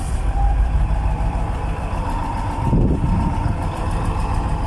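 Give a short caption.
Hyundai D8AV diesel truck engine idling steadily with a low, even rumble.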